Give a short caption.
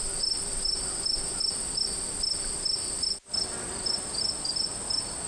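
Night insects, likely crickets.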